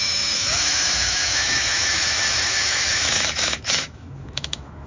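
Cordless drill-driver driving a screw through a hinge leaf into a Sapele mahogany door edge. The motor spins up with a rising whine, runs steadily for about three and a half seconds, then gives a couple of short trigger blips near the end as the screw is snugged.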